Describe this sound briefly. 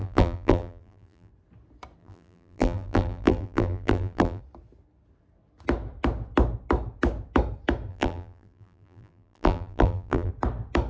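Cobbler's hammer tapping a new leather sole down onto a boot, pressing the sole into place.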